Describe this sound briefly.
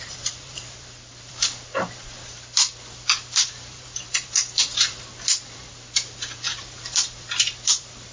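Aluminium camera tripod being handled.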